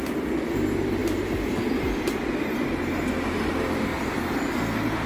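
Steady rumble of city road traffic around an open-air tram and subway stop, even and unbroken, with no single event standing out.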